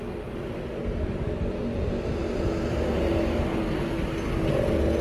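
A motor engine running steadily nearby, a continuous drone that grows slightly louder.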